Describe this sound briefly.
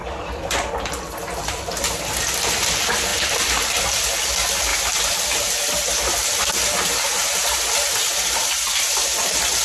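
Lardons (diced bacon) sizzling in oil in a hot frying pan.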